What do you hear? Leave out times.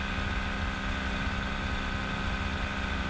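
Kolb FireFly ultralight's engine and propeller running steadily in flight: a loud, even drone with a rough low rumble underneath.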